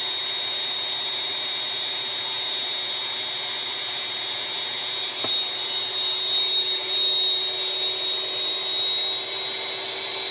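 Steady mechanical drone, like a fan or small motor running, with a high steady whine over it and a single sharp click about halfway through.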